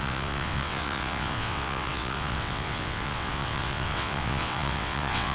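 Wind buffeting the microphone as a steady, uneven low rumble, with a few light clicks and taps scattered through, most of them in the second half.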